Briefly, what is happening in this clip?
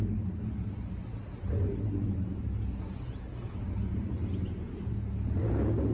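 BMW E82 120i coupe with a sport exhaust, its four-cylinder petrol engine running and revved in several rising and falling surges as the car drives slowly through a concrete multi-storey car park.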